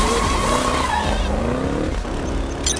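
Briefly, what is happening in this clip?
Off-road side-by-side buggy revving hard as it slides sideways and sprays sand.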